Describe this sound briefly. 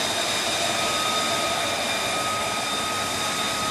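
Lockheed Martin F-35B's F135 turbofan running on the deck, a steady rushing noise with a high whine on top.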